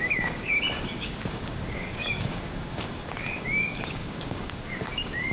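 Footsteps along a walking path, the walker's steps landing as sharp short knocks, with small songbirds giving short chirping calls every second or so.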